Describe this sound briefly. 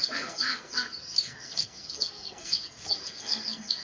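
Domestic fowl calling.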